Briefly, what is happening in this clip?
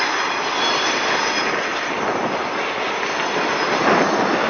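CN EMD Geep diesel locomotives and a covered hopper car rolling slowly along the track.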